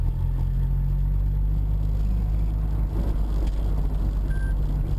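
Car engine running at steady revs, heard from inside the cabin while driving, over a haze of road noise. The engine note shifts slightly about three seconds in.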